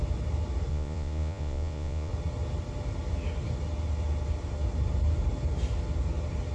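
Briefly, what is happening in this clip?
Steady low rumble of the superyacht's engines and onboard machinery running during berthing.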